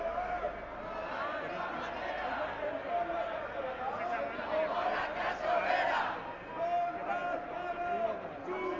Sant Francesc, Valencia, Valencia, España - 1 de Mayo
1 de mayo
Valencia, Spain, 1 May 2015, 11:59